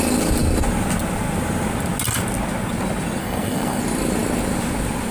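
Steady background hum, with a few low thumps about half a second in and one short sharp click about two seconds in.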